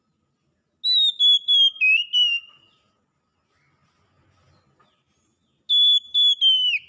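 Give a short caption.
Oriental magpie-robin (kacer) singing.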